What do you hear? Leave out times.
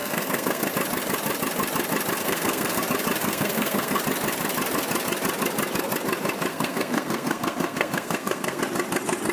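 An engine running steadily with a regular pulsing beat, belt-driving a 28-inch IHC wooden threshing machine on its first run in 59 years.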